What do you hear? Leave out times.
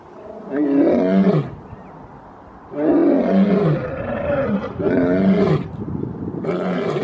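Two male lions roaring.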